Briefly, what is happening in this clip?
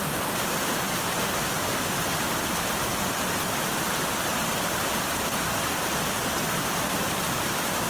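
River rapids rushing over boulders: a steady, unbroken rush of water.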